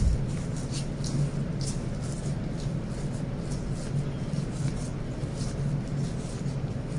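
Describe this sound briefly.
Hands kneading sticky cold porcelain clay made from rice flour and white glue: faint, irregular tacky clicks and crackles as the dough is squeezed and pulled apart. A steady low hum runs underneath.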